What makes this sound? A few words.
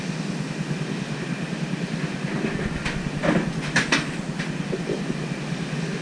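pet carrier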